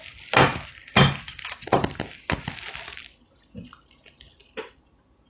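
Tarot cards being handled and shuffled by hand: a run of five sharp card snaps about every two-thirds of a second over a light papery rustle, stopping about three seconds in, with two faint soft taps after.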